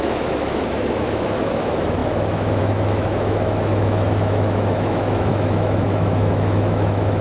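Steady rush of wake water and wind on board a high-speed ferry, with the drone of its Caterpillar 3412E diesel engines. A low, steady engine hum comes up about two seconds in.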